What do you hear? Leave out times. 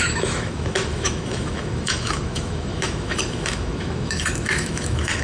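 Metal spoon clinking and scraping against a glass bowl many times, with close-up chewing of crunchy sesame seeds and passionfruit in between.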